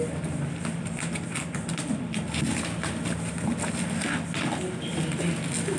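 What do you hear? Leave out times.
Black plastic parcel wrapping crinkling and tearing as it is cut with scissors and pulled off a box, in irregular crackles and snaps.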